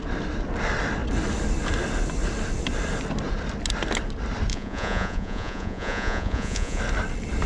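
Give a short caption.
Mountain bike ridden fast down a dirt singletrack: wind buffeting the microphone, tyres rolling over the dirt and the bike rattling and clicking steadily over the bumps.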